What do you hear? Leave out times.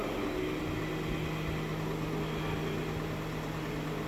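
Engine of a truck-mounted aerial work platform running steadily to power the raised boom: a constant low drone.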